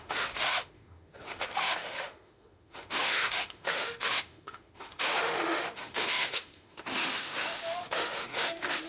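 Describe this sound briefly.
Rough scraping and rubbing strokes against a textured render wall, coming in irregular runs.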